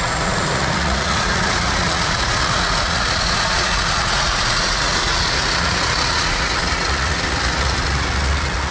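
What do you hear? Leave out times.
Engine and traffic noise heard from the open back of a moving songthaew (baht bus, a converted pickup truck): a steady low drone.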